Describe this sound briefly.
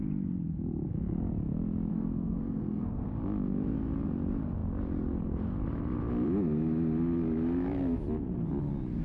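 Motocross dirt bike engine revving as it is ridden around the track, its pitch climbing and dropping again and again with the throttle, over a steady low rumble.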